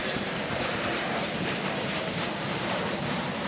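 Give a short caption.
Jet engines of an Airbus A320-family airliner landing: a steady loud rush with a high whine that slowly falls in pitch as the jet touches down and rolls past.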